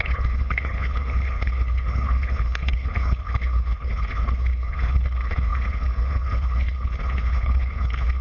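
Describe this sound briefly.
Mountain bike riding along a snowy trail, heard through a camera mounted on the bike: a steady, heavy rumble of wind and trail vibration, with a few faint clicks.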